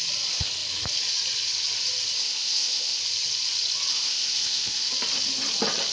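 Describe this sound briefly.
Onions frying in oil in a pan, being lightly browned: a steady sizzle with a spoon stirring and knocking against the pan in short clusters.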